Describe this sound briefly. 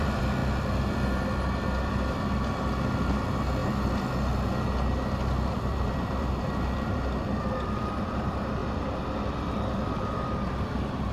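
C9700H compact tractor's engine running steadily while its front-mounted rotary snowblower throws snow, with a higher whine over the engine note.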